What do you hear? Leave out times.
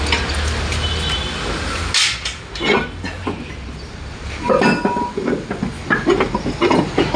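Steel tractor transmission parts and hand tools clanking and clinking as they are handled on the open rear-axle housing.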